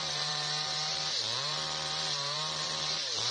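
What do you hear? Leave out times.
New West 628 two-stroke chainsaw cutting through a felled log at full throttle, its engine pitch steady under load.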